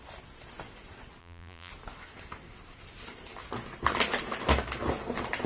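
Rustling and handling of a plastic folder and its papers: faint scattered ticks at first, then louder rustling with a few knocks from about three and a half seconds in.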